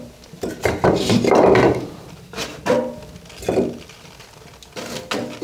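Wooden kindling sticks being laid into a wood-burning stove's firebox, knocking against each other and the metal stove in a series of separate clunks, the loudest about a second in.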